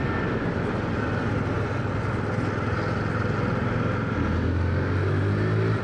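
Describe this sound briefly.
Honda CG Titan's single-cylinder engine under way with a steady rush of road and wind noise.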